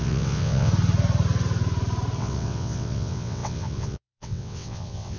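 An engine running close by, with a fast, even low pulse, swelling to its loudest about half a second in and then fading. The sound cuts out completely for a moment near the end.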